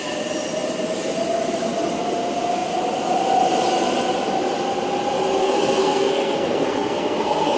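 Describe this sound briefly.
Electric multiple-unit train pulling away and accelerating past, its traction-motor whine rising steadily in pitch over rolling and wheel noise.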